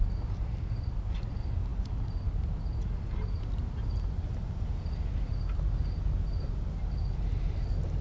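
A cricket chirping steadily, a short high chirp about twice a second, over a steady low rumble, with a soft bump just after the start and a few faint ticks.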